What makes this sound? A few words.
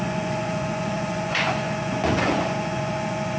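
garbage truck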